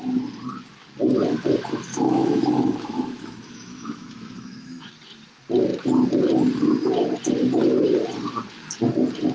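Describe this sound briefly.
Deep guttural death-metal growling vocals in long held phrases, broken by short pauses.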